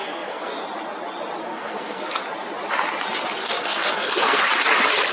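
Dry crackling and rustling, as of twigs and forest litter, with a single click near the start; the crackling grows louder and busier from about two and a half seconds in.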